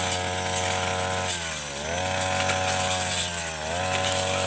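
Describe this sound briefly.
Backpack brush cutter engine revving hard as its blade cuts through dense shrubs, dropping back to idle between cuts.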